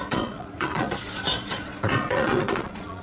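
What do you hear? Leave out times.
Stainless-steel scrubber pad on a wooden handle scraping and rubbing around the inside of a hot copper pan in irregular strokes, wiping the molten tin lining during retinning. There are sharper, louder scrapes now and then.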